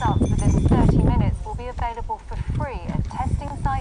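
Mostly speech, a person talking in short phrases, over a loud low background rumble that fades out about one and a half seconds in.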